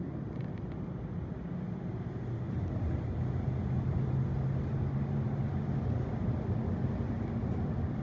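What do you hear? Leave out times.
Vehicle driving on a highway, heard from inside the cabin.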